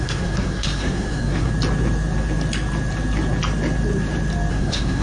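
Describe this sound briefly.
Close eating sounds: chewing and lip smacks with scattered small sharp clicks, as fingers work rice on steel plates. A faint steady hum runs underneath.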